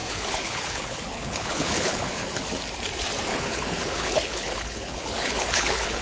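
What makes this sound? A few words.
waves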